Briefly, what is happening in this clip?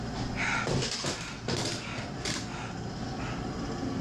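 A low steady hum with a few sharp knocks or bangs.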